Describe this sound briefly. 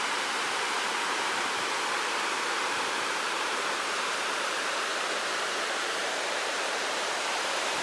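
Mountain stream cascading over boulders: a steady, even rush of white water.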